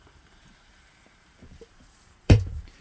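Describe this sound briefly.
Carbonated energy drink fizzing in a glass just after being poured from a can: a faint crackle of bubbles with small ticks.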